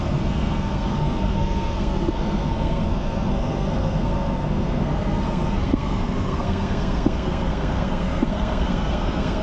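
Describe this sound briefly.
Steady rumble and hum inside an air-conditioned Indian Railways passenger coach.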